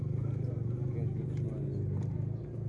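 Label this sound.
engine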